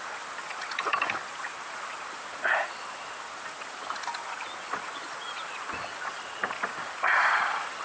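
A fish being unhooked and handled in a kayak. There is a quick run of sharp clicks and knocks from the tackle and hull about a second in. Two short rustling bursts follow, one about two and a half seconds in and one near the end.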